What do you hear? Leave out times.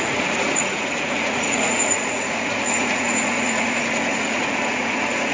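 Plastic slat-chain conveyors running empty, driven by electric gear motors.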